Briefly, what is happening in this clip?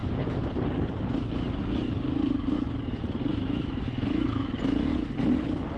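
Husqvarna FE 350 enduro bike's single-cylinder four-stroke engine ridden hard, the throttle opening and closing constantly so the engine note keeps rising and falling, with a few brief drops as it comes off the gas. Short knocks and clatter from the bike over rough ground run through it.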